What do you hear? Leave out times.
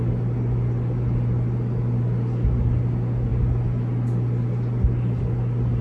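Steady low droning hum, with a few short, soft low thumps scattered through it.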